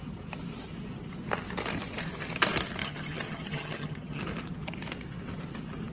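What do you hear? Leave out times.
Paper and cardboard rustling and crinkling as crinkle-cut fries are tipped from their cardboard box onto a paper plate and a paper-wrapped burger is handled, with scattered crackles.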